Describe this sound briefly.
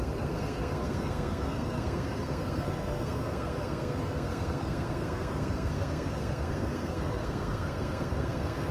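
A standing Trenitalia E.464 electric locomotive gives a steady loud drone with a faint whine, the sound of its cooling fans and on-board equipment running while it waits.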